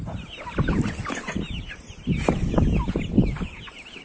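A flock of young chickens clucking as they feed, many short calls overlapping, over some low rumbling on the microphone.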